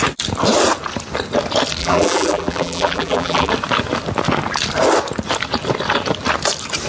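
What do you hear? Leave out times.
Close-miked eating of noodles.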